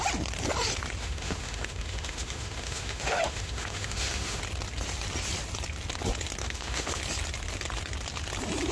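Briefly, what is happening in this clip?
Nylon stuff sacks and a rucksack being handled and packed: rustling and crinkling fabric with scattered soft knocks, over a low steady rumble.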